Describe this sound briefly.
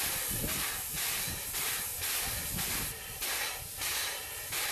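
Steam-driven locomotive air compressor running.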